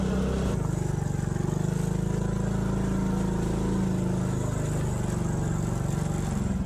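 Motorcycle engine running as the bike is ridden, its note wavering as the throttle changes.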